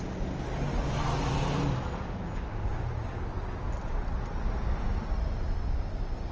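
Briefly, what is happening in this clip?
Street traffic.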